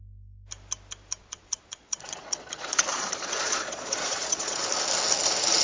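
A curtain being drawn closed along its rail: a quick run of clicks starting about half a second in, then a steady hiss with scattered clicks as it slides across.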